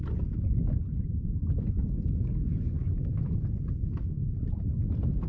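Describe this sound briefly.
Steady low rumble of wind buffeting the microphone, with faint scattered ticks and slaps over it.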